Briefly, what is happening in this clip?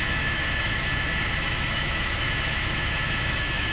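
Helicopter cabin noise in flight: the turbine engine runs with a steady high whine over a constant low rumble from the engine and rotor.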